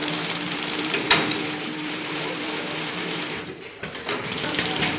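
Plastic coffee-stirrer packaging machine running: a steady mechanical whir with an even hum and one sharp click about a second in. The sound dips briefly just before four seconds in.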